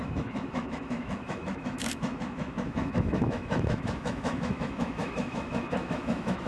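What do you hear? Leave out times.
Bagnall saddle tank steam locomotive working a train of wagons towards the listener, its exhaust beating in a rapid, even rhythm over the rumble of the train and growing louder as it approaches.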